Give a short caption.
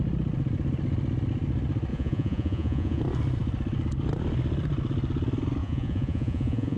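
Enduro dirt bike engine running on a rough trail, its pitch rising and falling continuously with the throttle, heard close up from the rider's own bike.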